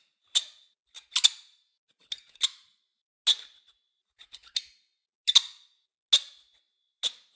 Short and sudden twisting of a glas opening against another one with a slightly smaller but fitting opening.
Possible use as fragments/sublayer in sounddesign.